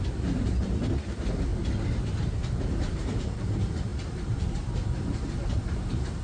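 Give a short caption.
Disneyland Railroad steam train running along its track: a steady low rumble of wheels on rails, with many small clicks and rattles over it.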